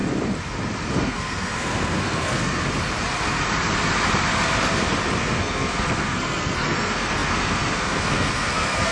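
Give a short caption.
Cedarapids CR461 asphalt paver's Cummins 6BTA 5.9L diesel engine running steadily.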